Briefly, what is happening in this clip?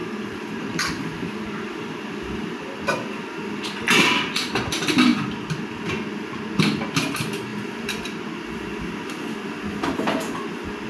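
A spoon clinking and scraping against stainless-steel and china plates as cooked rice is served.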